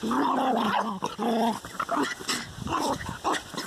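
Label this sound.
dog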